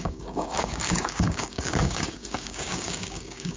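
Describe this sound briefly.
Plastic shrink wrap being torn and crinkled off a cardboard trading-card box in irregular bursts.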